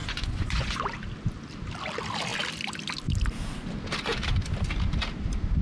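Water splashing and sloshing, with irregular knocks and rustles.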